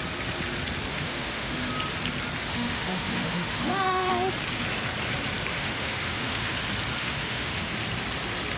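Steady hiss of falling and splashing water. A brief voice sounds about three and a half seconds in.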